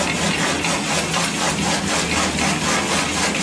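Engine running steadily with an even, repeating beat.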